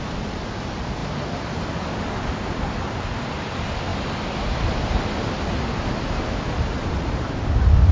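Surf washing onto a sand beach: a steady hiss that swells about halfway through. Wind starts buffeting the microphone near the end.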